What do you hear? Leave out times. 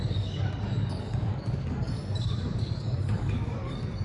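Basketball bouncing on a gym floor during a game, with many short knocks and scattered voices.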